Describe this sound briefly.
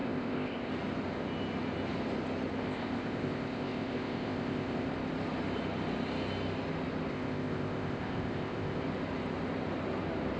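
Forklift engine running with a steady drone.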